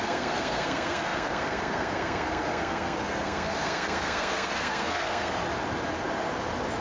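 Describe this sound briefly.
Road noise of a car driving slowly, heard from inside the car.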